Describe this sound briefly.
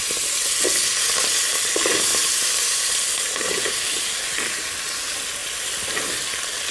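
Chopped vegetables dropped into hot ghee in a cooking pot: a loud sizzle that starts suddenly and slowly dies down as they fry. Scattered knocks of a wooden spoon and cutting board against the pot.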